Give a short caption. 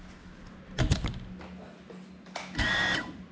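Small GEPRC Cinelog 35 FPV drone crashing.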